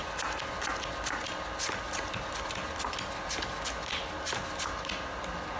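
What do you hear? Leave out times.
Playing cards being dealt one at a time onto a felt table.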